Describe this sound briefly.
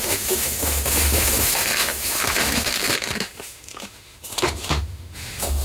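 Foil-lined packet crinkling and rustling as drinking chocolate powder is shaken out of it over blocks of gym chalk.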